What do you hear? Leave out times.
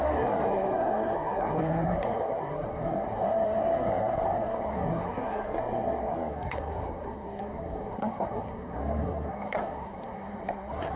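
UAZ-469 off-roader's engine pulling under load as it climbs out of a muddy creek bed.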